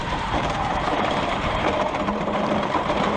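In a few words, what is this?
roller coaster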